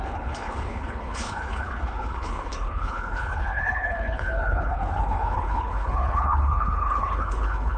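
Emergency vehicle sirens wailing, two overlapping tones that slowly rise and fall over each other, over a low steady rumble.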